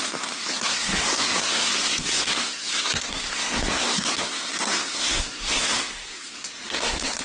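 Footsteps through dry grass and weeds, with leaves rustling and many sharp crackles of dry stems breaking underfoot.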